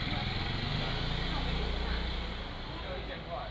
Walking in the Street, Traffic Sound
福建省, Mainland - Taiwan Border